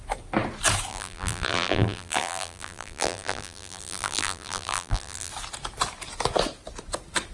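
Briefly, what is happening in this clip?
Thin plastic clay containers being handled and opened, giving irregular clicks, crinkles and tearing-like scrapes, with soft squishes as fingers press into and pry out the play clay.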